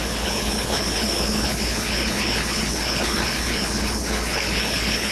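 Small handheld torch flame hissing faintly and steadily as it is passed over wet acrylic paint to bring up cells and pop air bubbles.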